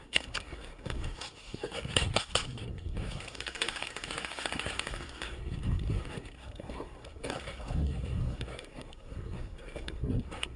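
A player moving through dry brush and snow: rustling of branches and gear, footfalls and sharp clicks, with a denser crackle of brush in the middle and low thumps later on.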